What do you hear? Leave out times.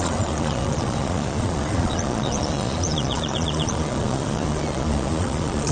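Shallow stream trickling over pebbles, a steady soft rush of water, with small birds chirping briefly now and then.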